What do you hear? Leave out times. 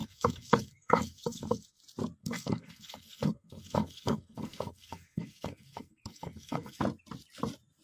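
Stone pestle grinding cooked fish flesh in a stone mortar.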